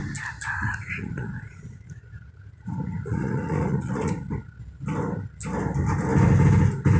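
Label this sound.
cat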